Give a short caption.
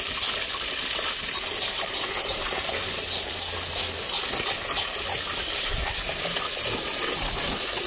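Liquid whey gushing steadily from a hose and splashing into a pig feed trough.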